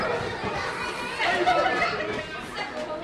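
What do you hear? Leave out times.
Several people talking and calling out over one another in a large hall, with no clear words.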